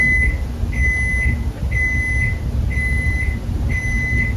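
Microwave oven beeping five times, about once a second, faint and high-pitched: the end-of-cycle signal that the heating is done.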